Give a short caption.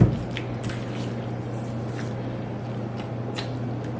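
Wooden-handled spoon stirring wet shredded-apple filling in a stainless steel mixing bowl: soft squishing, with a few sharp knocks of the spoon against the bowl.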